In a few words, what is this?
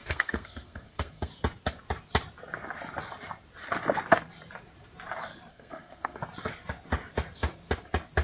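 digging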